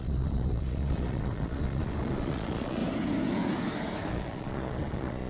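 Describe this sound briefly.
Twin model gas-turbine engines of a scratch-built de Havilland DH110 whining as the model passes low and lands.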